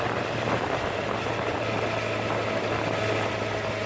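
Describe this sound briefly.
Motorcycle engine running under way, heard from the handlebars with a steady rush of road and wind noise.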